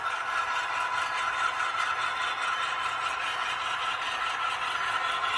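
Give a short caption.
HO scale model diesel locomotives running slowly along the track.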